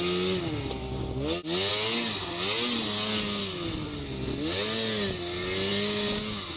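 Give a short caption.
Snowmobile engine revving up and dropping back over and over as the throttle is opened and eased on the ride, over a steady hiss.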